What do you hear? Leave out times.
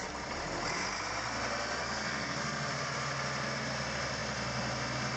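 International Harvester 1486's six-cylinder turbo diesel engine running.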